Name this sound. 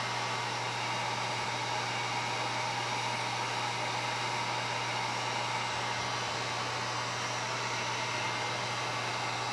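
heat gun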